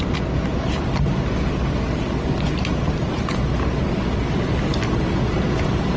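Gloved hands kneading and mixing a wet batter of grated cassava and coconut cream in a stainless steel bowl: scattered short clicks and taps over a steady low hiss.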